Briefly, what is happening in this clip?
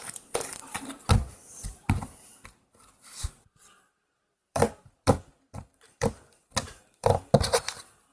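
Slime being squeezed and stretched right at the microphone.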